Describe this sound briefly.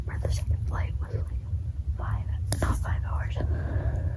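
A girl whispering close to the microphone, with a few sharp clicks from her hands handling the phone and a steady low hum underneath.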